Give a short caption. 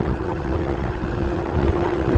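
Electric blower fan of an inflatable tube man running with a steady hum, over a low rumble.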